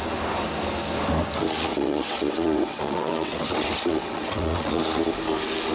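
Pressure washer spraying a jet of water, a steady hiss over the hum of its running motor.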